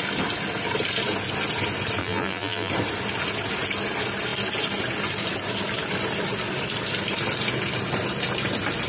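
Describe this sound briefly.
Tiered fiber stone-dust fountain running, water trickling from each bowl's spout into the bowl below with a steady splashing.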